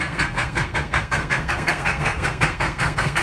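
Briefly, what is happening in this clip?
Steam locomotive, Sierra Railway No. 3, working toward the listener with a fast, even exhaust beat that grows steadily louder.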